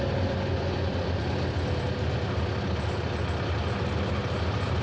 Soundscapes > Other
Hand-fed wood chipper idle and shutoff
A Bandit Intimidator 12XP hand-fed towable wood chipper idles in front of a residence in the Riverdale neighbourhood of Whitehorse, Yukon. When the chipper shuts off at around the 2:15 mark, the sound of a metal rake on a concrete sidewalk and asphalt road can be heard. Recorded on handheld Zoom H2n in stereo on August 26, 2025.
Bandit-intimidator-12XP, chipper, city, engine, field-recording, idle, idling, noise, rakes, raking, riverdale, shut-off, sidewalk, tree-pruning, whitehorse, wood-chipper, yukon